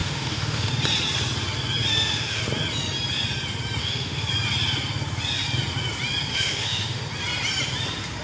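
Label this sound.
animal calls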